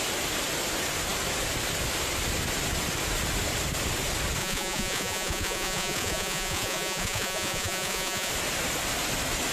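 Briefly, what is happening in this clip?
Waterfall falling onto a rocky pool: a steady rush of falling water.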